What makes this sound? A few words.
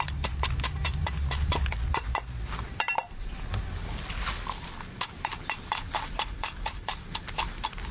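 fish scaling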